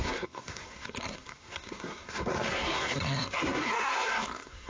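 Zipper on a Snowtrekker canvas tent's door being pulled, with the canvas rustling as someone climbs in.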